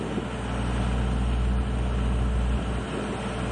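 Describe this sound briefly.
2022 CAT 216B3 skid steer's diesel engine running and working the loader hydraulics. Its low drone drops away and comes back several times as the load changes, with a few sharp knocks.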